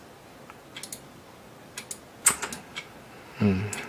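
Scattered computer keyboard and mouse clicks, a few at a time, with a short murmured voice sound about three and a half seconds in.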